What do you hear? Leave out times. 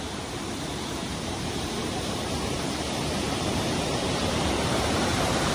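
Fast mountain stream rushing down small rocky cascades: a steady wash of water noise that grows gradually louder.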